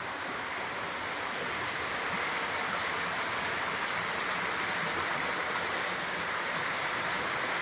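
Shallow mountain stream running over stones and gravel: a steady rush of water.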